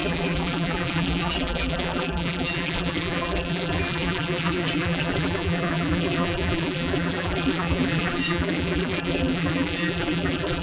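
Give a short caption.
Freight train passing.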